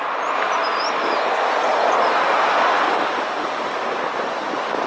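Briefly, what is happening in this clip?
Road noise from driving in city traffic.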